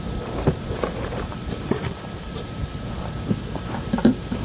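Long cardboard shipping box being opened by hand: a few scattered soft knocks and scrapes as the cardboard lid and flaps are lifted and folded back, over a faint steady hiss.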